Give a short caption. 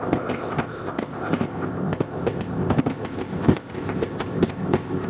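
Fireworks display.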